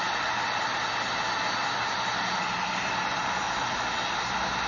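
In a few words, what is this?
heat gun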